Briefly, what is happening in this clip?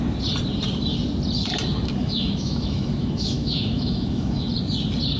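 Small birds chirping continuously, with a falling call a few times. Now and then a light click of a metal screwdriver against the brake caliper as a piston dust seal is worked into place.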